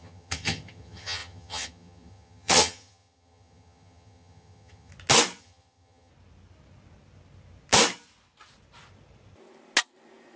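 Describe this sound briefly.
Regulated FX Monsoon .22 semi-automatic PCP air rifle firing: a few faint clicks.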